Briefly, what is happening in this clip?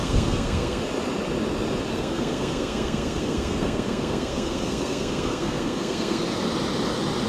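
Steady rush of water from a small weir spilling into a stream pool, with wind buffeting the microphone. A few faint sharp clicks.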